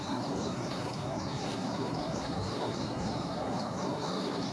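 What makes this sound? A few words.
bird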